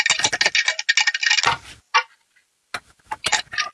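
Wrench clicking and ticking against brass faucet fittings as the male adapters are tightened: a quick run of small metallic clicks for about two seconds, a brief ring, then a few scattered clicks.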